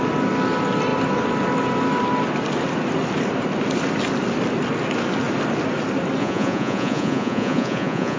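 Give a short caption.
Steady outdoor background noise with a low, even motor hum.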